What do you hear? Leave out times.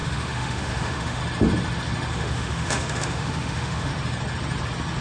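Steady low mechanical hum of a running machine.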